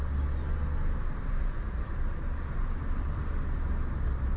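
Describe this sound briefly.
A Renault Kangoo van's 1.4-litre, 75 hp engine running while driving, over a steady low drone of engine and road noise.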